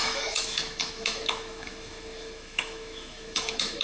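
Small plastic toy pieces clicking and tapping lightly as a hand handles them: a quick run of about five clicks in the first second and a half, then a few more near the end.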